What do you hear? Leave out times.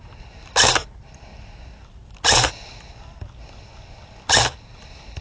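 Airsoft rifle fired in single shots.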